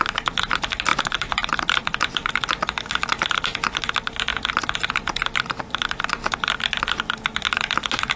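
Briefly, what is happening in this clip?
Continuous fast typing on a custom mechanical keyboard with lubed and filmed linear switches (Black Cherry Pies, Krytox 205g0) under a brass plate and GMK keycaps.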